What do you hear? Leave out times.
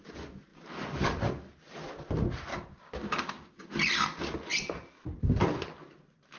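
Unpacking a cardboard box by hand: foam packing blocks rubbing and squeaking, cardboard flaps moving, and heavy steel implement-lift parts being set down and knocking together. The sounds come in irregular bursts with short pauses.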